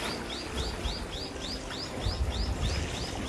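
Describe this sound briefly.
Shallow sea water lapping and washing gently at the shore.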